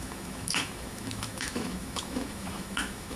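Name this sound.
chocolate wrapper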